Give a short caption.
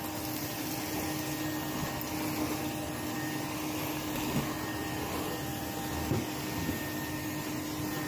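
Numatic Henry cylinder vacuum cleaner running steadily as its floor tool is pushed over carpet, sucking up sawdust.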